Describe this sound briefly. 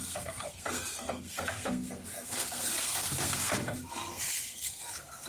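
A wet cloth scrubbing and wiping a clear plastic refrigerator door shelf, in irregular back-and-forth rubbing strokes.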